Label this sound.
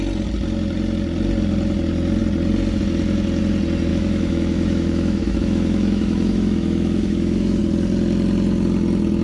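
motorcycle engine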